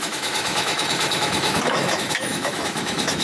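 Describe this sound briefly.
The homemade bandsaw mill's diesel engine starts up abruptly and runs steadily with a deep, even hum.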